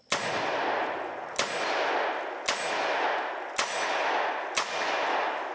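Smith & Wesson Model 686 .357 Magnum revolver with a 4-inch barrel fired six times, emptying its cylinder at about one shot a second with full-power .357 Magnum loads. Each sharp report is followed by a long echoing ring-out that carries on until the next shot.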